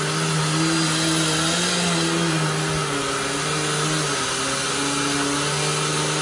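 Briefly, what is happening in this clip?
Dirt Devil Vision Wide Glide bagless upright vacuum cleaner running in place on carpet, a steady motor hum that wavers slightly in pitch.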